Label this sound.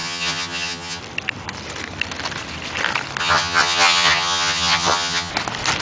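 leaf litter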